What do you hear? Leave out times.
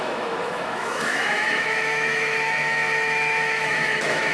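BT CBE 2.0T electric forklift running: a shifting motor hum as the truck manoeuvres.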